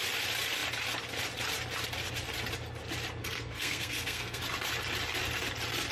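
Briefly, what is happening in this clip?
Aluminium foil crinkling and crackling as hands press and crimp it over the rim of a baking pan: a continuous rustle with louder crackly stretches.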